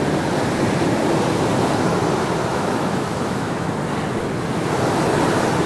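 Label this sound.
ocean waves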